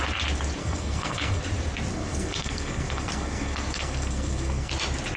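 Footsteps crunching on loose gravel, irregular short crunches about one or two a second, over a steady low wind rumble on the microphone.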